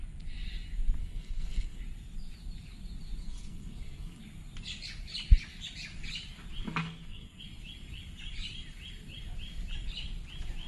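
Birds chirping, with one bird repeating a short high note about three times a second through the second half. A single dull thump comes about five and a half seconds in.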